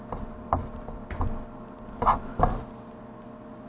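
About five light, irregular taps and clicks on a laptop keyboard as a login is typed on a Lenovo Yoga 2 Pro, over a faint steady hum.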